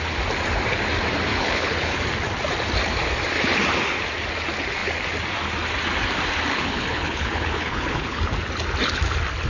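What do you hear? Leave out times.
Shallow sea water washing and lapping over rocks and pebbles at the shoreline, a steady rush of water, with low wind rumble on the microphone.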